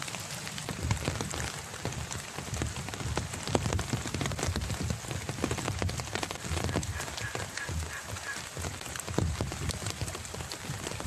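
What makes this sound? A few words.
rain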